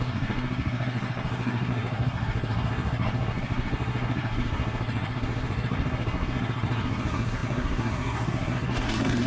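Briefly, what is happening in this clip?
Gas engine of a Woodland Mills HM130MAX bandsaw sawmill running steadily while the blade cuts a frozen balsam fir log.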